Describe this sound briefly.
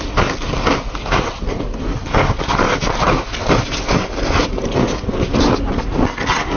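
Close-miked chewing of a mouthful of freezer frost: dense, irregular crunching with no pause.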